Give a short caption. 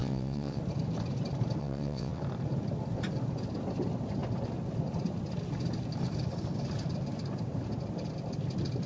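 Car driving, heard from inside the cabin: a steady low rumble of engine and tyres on the road.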